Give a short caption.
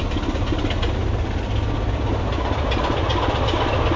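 Class 25 diesel locomotive's Sulzer six-cylinder engine running.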